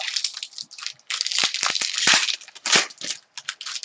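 A foil trading-card pack wrapper being torn open and crinkled, as a quick run of sharp crackles and rips with the loudest tears about one and a half and two and a half seconds in.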